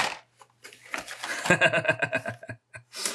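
A man chuckling for about a second and a half, with short rustles of a carded blister-packed toy car being picked up just after the start and near the end.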